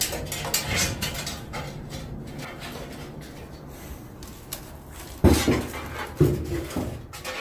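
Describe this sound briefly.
Hands handling a steel PC case while pushing its front-panel wire harness through to the back: rustling, scraping and small metallic clicks.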